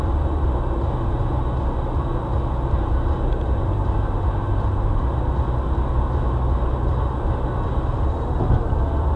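Steady low rumble of a car travelling at highway speed, tyre and engine noise heard from inside the cabin through a dashcam microphone.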